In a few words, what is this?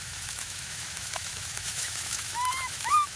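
monkey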